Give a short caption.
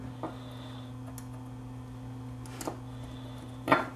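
Steady low hum, with a few light clicks and taps of a soldering iron and small tools being handled on a workbench.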